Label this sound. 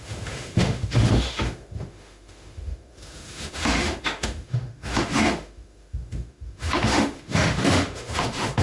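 blender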